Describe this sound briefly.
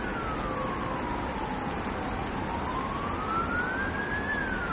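Emergency vehicle siren wailing.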